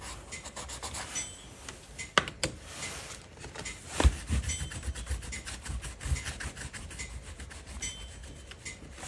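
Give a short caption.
Pastel and crayon sticks scratching and rubbing across sketchbook paper in quick, irregular strokes, faint throughout.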